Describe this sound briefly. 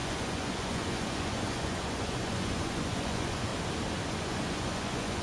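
Steady, unbroken rush of water from Nukui Dam's outlet gates, discharged in wide high-pressure jets.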